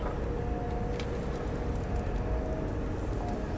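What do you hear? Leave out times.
John Deere 345 excavator's diesel engine running steadily under hydraulic load, heard from inside the cab as the boom and bucket work, with a few short knocks along the way.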